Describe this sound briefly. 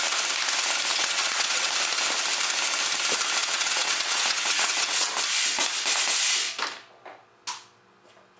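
.177 BB cannon on 450 psi air firing a long full-auto burst, a dense stream of rapid shots with BBs striking an aluminium drink can.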